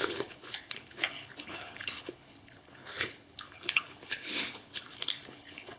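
People eating at a table: chewing and biting, with scattered light clicks of chopsticks and a spoon against bowls and plates.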